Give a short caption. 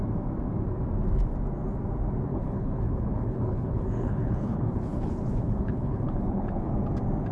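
Steady tyre and road noise inside the cabin of a Porsche Taycan Turbo S electric car driving on a wet road.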